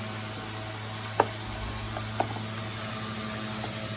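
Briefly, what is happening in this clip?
Scattered small clicks and taps of plastic parts and wires being handled as a circuit board is fitted into a vacuum cleaner's plastic housing.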